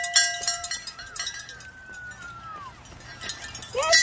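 A metal bell rung with quick strikes for about the first second, its ringing tones holding steady, followed by a faint distant shout.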